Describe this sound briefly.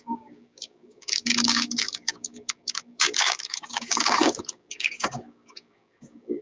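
Handling noise: scattered light clicks.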